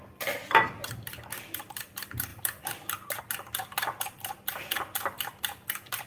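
A metal spoon beating a raw egg in a ceramic bowl, clinking against the side in a quick, even rhythm of about five or six strokes a second, with a louder clink about half a second in.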